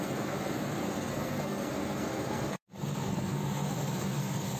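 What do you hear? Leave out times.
Kobelco SK200 hydraulic excavator's diesel engine running steadily as the machine works in the mud.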